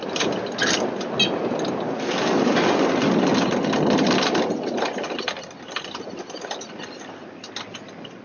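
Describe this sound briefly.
Safari game-drive vehicle driving over rough ground.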